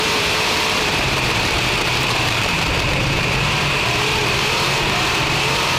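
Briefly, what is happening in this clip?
Race car engine heard loud from inside the cockpit at racing speed, its revs rising and falling again and again as the car goes around the oval.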